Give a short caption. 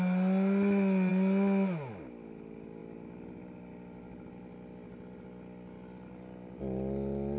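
Stihl two-stroke chainsaw at full throttle on a fallen log, its pitch sagging now and then under load.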